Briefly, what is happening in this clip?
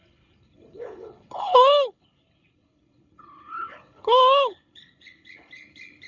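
Birds calling in the trees.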